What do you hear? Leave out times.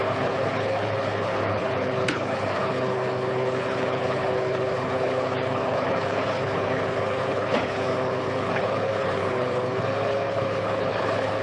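Hitachi Kiesel KMC520 high-reach demolition excavator running steadily, its engine and hydraulics giving a constant hum with a steady whine. A few short knocks come through.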